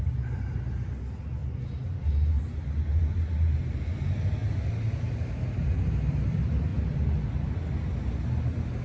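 Low, steady outdoor rumble with no speech, slightly rising and falling in strength.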